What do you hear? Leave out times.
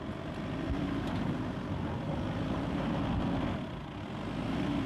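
Four-wheel-drive ute's engine idling.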